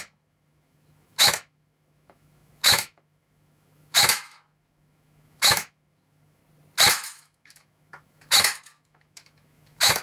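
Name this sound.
airsoft rifle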